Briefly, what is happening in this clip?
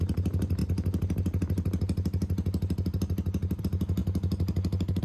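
Yamaha Y15ZR's stock 150 cc single-cylinder engine running at a steady idle through a Red Leo 32 mm open (unbaffled) exhaust, a loud, deep note.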